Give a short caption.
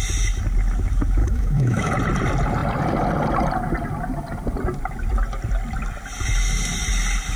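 Scuba diver breathing through a regulator underwater.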